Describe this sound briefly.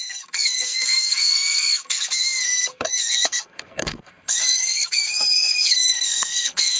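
Hand-held immersion blender puréeing tomatoes in a plastic beaker. The motor runs steadily.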